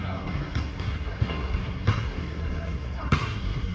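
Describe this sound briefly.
A volleyball being hit and bouncing during play, with a dozen or so sharp irregular smacks, a few short high squeaks, and people's voices in the background.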